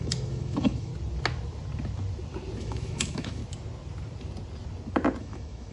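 Hands working a plastic air-intake boot and its rubber adapter loose from a small generator's carburettor intake, giving a handful of scattered light clicks and taps over a low steady hum.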